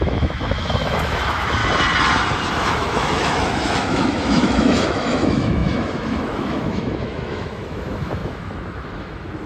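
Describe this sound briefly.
Airbus A320's twin jet engines at takeoff thrust as it lifts off and climbs past.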